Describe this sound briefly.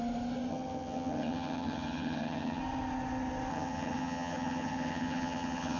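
FPV racing quadcopter's brushless motors and propellers whining steadily over a rush of air.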